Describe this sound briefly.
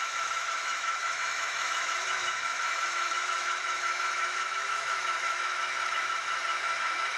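HO-scale model turntable turning with a model diesel locomotive on it: a steady mechanical whir with a constant high hum from the turntable drive, mixed with the locomotive's sound-decoder engine running.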